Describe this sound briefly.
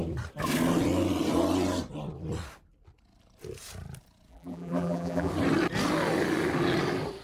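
Black bear growling and roaring.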